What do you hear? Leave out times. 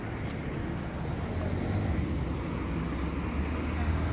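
Road traffic passing close by: cars and a minibus drive past one after another over a constant low rumble, each swelling and fading.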